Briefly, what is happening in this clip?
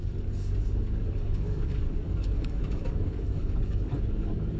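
Honda N-VAN's three-cylinder kei engine and road noise rumbling as the van drives slowly along a bumpy grass-and-dirt track. The engine hum is steady, with scattered sharp knocks and clicks.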